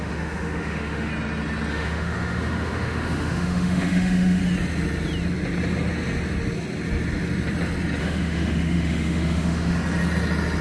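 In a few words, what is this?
excavator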